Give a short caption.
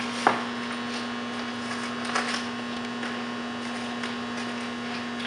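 Hardware being handled.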